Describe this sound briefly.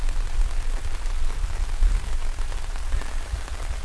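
Fast-running muddy floodwater rushing over the ground: a steady hiss with a heavy, unsteady low rumble beneath it.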